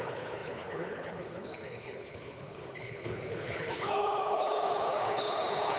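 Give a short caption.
Indoor handball game in a reverberant sports hall: the ball thuds on the court floor amid echoing shouts from players and spectators.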